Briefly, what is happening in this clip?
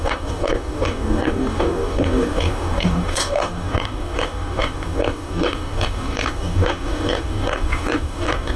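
Raw basmati rice grains crunched and chewed close to the microphone, in a steady, rapid run of sharp crunches.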